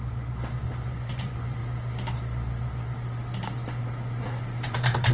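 A few single clicks spaced about a second apart, then a quick run of keystrokes on a computer keyboard near the end as a password is typed in, over a steady low hum.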